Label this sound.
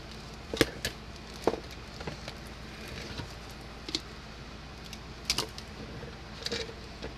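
workbench handling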